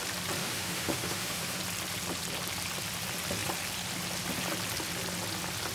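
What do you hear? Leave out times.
Shrimp deep-frying in hot oil: a steady sizzle with scattered small pops, over a low steady hum.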